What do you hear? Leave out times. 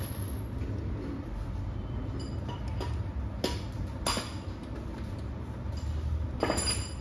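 Sharp, irregular metal clinks of a spanner on the nuts and timing gears (cam wheels) of a Royal Enfield Bullet engine, its timing cover off, as the cam gears are set. A steady low rumble runs underneath.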